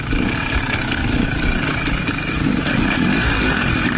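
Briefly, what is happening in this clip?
Two-stroke dirt bike engine running at low speed on a trail, with the pitch rising a few times as the throttle is opened. A couple of sharp knocks come through as well.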